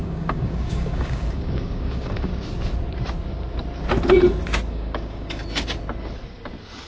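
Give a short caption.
Steady engine and road rumble heard inside the cabin of a moving Nissan.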